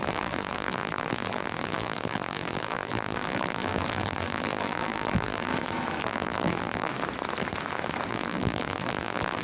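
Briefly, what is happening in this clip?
Steady rain falling, a continuous hiss thick with sharp ticks of individual drops landing.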